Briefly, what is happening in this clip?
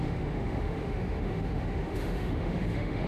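Moscow metro train running in the tunnel, heard from inside the passenger car: a steady rumble of wheels on the rails.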